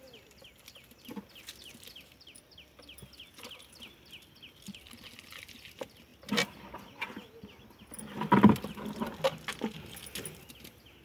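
Hands squeezing ripe bananas into a drum of panchagavya slurry, wet squelching and splashing, loudest about six and a half and eight and a half seconds in. A small bird chirps in the background, a quick repeated series of short falling notes.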